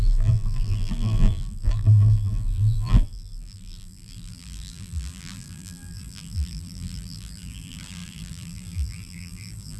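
Loud low rumbling on the microphone for about three seconds, cutting off suddenly, then faint rustling and small snaps of yardlong bean vines as pods are picked by hand.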